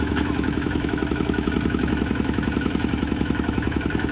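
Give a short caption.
Single-cylinder diesel engine of a two-wheel walking tractor running with a rapid, even thumping.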